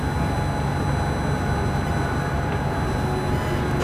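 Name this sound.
traffic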